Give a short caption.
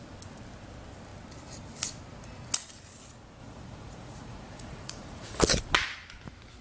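Handling noise on a phone microphone: a low rumble with a few sharp clicks.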